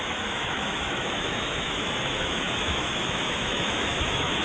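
Steady rush of running and splashing water, an even hiss that grows slightly louder.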